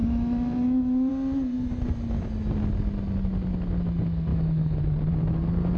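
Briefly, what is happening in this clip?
2005 Kawasaki ZX-10R's 998 cc inline-four engine running at part throttle.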